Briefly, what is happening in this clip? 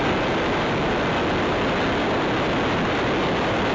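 Airflow and the electric motor and propeller of a Radjet 800 RC plane in flight, heard through its onboard camera's microphone: a steady, heavily distorted noise at the very top of the recording level, with a faint steady whine in it.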